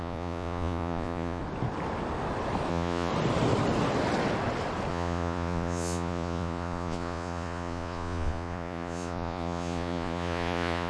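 Sea waves washing, mixed with wind rushing across the microphone: a steady rush that swells about three seconds in and again near the end.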